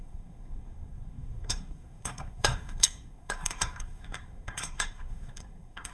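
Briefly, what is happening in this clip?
Irregular small metallic clicks and taps of hands handling parts and threading a nut by hand onto the lower-unit mounting of an outboard motor.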